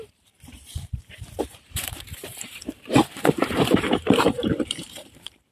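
A dog gives a short falling whine at the very start, then digs, with scratching and rustling in dry soil and stubble. It comes in quick irregular strokes, loudest around the middle.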